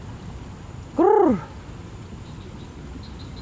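A single short hooting call about half a second in, rising then falling in pitch, over a steady high-pitched insect drone.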